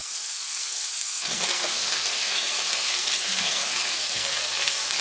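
Beef goulash cubes sizzling steadily as they fry in hot oil and melted sugar in a nonstick wok, stirred with a spatula.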